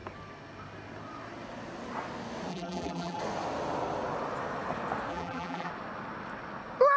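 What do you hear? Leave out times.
A passing vehicle.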